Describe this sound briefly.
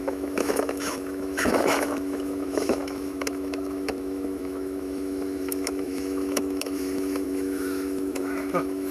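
Steady, even hum of a bass boat's motor, with scattered knocks and clicks on the boat.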